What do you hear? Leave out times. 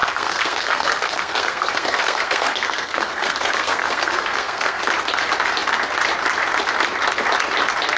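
Audience applauding: sustained clapping from a roomful of people at the close of a talk.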